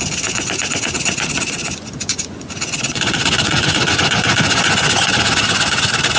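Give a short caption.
Small screwdriver tip scratching and scraping dried rust-effect weathering off the side of a model railway mineral wagon in quick short strokes. It is faint.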